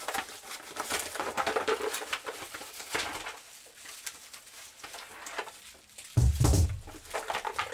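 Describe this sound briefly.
Handling noise from a computer keyboard being swapped out.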